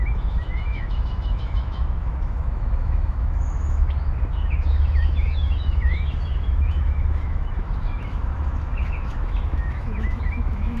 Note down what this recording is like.
Mauerweg, former Berlin Wall area, now it's a nice park alongside ponds and a little canal. songs of nightingales, however not sure if it's not other birds imitating their songs. (Sony PCM D50, Primo EM172)